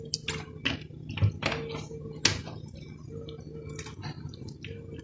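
Long wooden spoon stirring a thick palm-oil sauce in a large metal pot: faint wet squelching and scraping with irregular knocks of the spoon against the pot, the sharpest a little before halfway.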